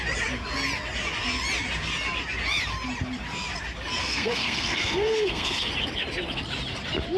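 A flock of black-headed gulls calling, with many short, harsh cries overlapping, and two louder, lower calls about five and seven seconds in.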